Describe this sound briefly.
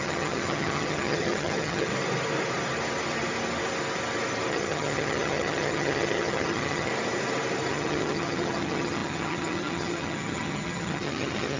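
A machine running steadily: an even hum and noise with no breaks or strikes.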